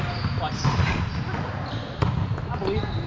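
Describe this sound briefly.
Indoor volleyball gym: background voices, sneakers squeaking on the hardwood floor and a few sharp thumps of volleyballs being hit or bouncing.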